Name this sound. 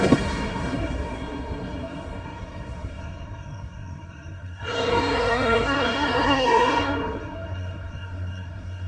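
freight train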